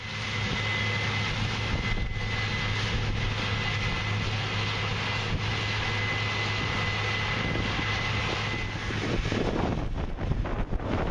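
Case IH 8120 combine running steadily as it harvests standing corn, a steady engine hum with a thin high-pitched whine over it that drops away about three-quarters of the way through. In the last few seconds wind buffets the microphone.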